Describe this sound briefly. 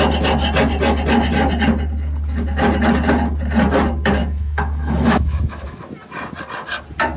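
Rough, rasping scraping as rust is cleaned off the parts of a seized water pump, a long run of irregular strokes over a steady low hum.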